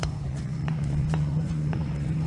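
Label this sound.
footsteps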